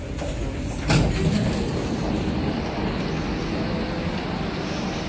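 Steady low rumble and hiss of an MRT train standing at the platform, with one sharp knock about half a second in.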